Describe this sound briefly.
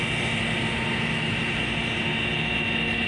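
Telescopic crane's engine and hydraulics running steadily as the boom extends, a constant drone with a steady high whine over it.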